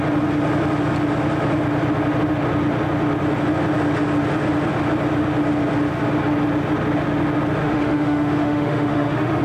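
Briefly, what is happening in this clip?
Steady engine drone, even in pitch.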